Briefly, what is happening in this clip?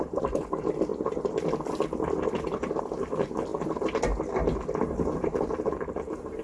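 Pork kimchi stew bubbling at a simmer: a steady crackle of small popping bubbles.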